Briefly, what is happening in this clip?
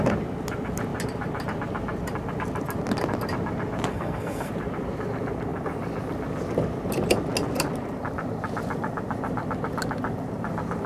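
A boat's engine running steadily at idle.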